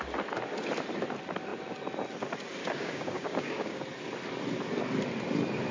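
Wind buffeting the microphone of a camera riding on a moving motor scooter, over the scooter's running and road noise, with a crackling, uneven rush.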